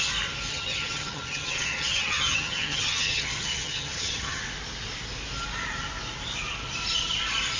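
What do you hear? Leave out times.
Many wild birds chirping and calling in overlapping short calls, with a faint steady high tone underneath.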